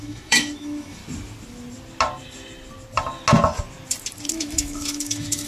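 Three sharp clinks, the loudest about three seconds in, then a run of soft crackles as bare hands rub marinade into the skin of a raw whole chicken resting on crinkled aluminium foil.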